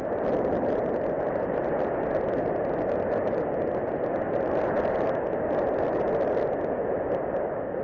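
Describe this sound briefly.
Rushing wind on the camera's microphone and skis scraping over hard, tracked snow, growing louder as the skier gathers speed during a downhill run.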